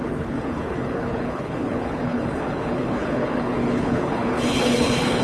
berlin main station, hall
recorded nov 16th, 2008.
Berlin, Germany